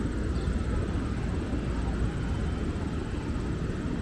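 Wind on the microphone: a steady low rumble with no distinct events.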